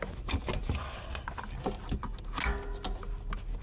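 Scattered knocks, clicks and rattles of a hand groping for and twisting the oil filter tucked up beside a Polaris Ranger 800's engine. The loudest knock comes about two and a half seconds in.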